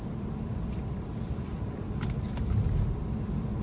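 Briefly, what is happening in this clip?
Car driving: a low engine and road rumble.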